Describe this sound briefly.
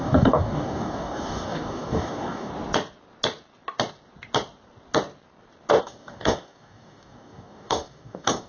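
Large survival knife, an MSK-1, chopping into an upright length of wood.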